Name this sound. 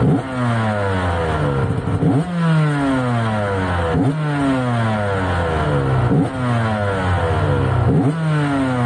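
dirt bike engine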